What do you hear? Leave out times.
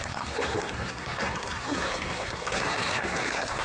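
Small waves lapping and trickling around a camera sitting at the surface of shallow sea water, with many small splashes and ticks.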